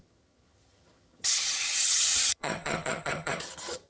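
Hand filing on a gold ring at a jeweller's bench. It is quiet at first, then one long scraping stroke comes about one and a half seconds in, followed by a quick run of short, faintly ringing strokes.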